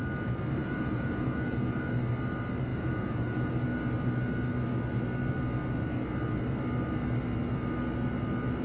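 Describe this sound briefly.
Boeing 747 jet engines heard inside the cabin while climbing out after takeoff: a loud, steady drone with a steady high whine over it.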